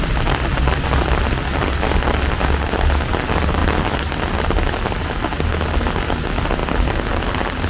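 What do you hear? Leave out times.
Steady rain falling, a dense patter of small drop impacts.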